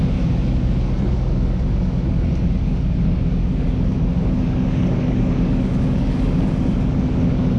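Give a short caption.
Small single-engine propeller plane's piston engine running steadily, heard from inside the cabin while the plane moves on the grass, with a constant drone.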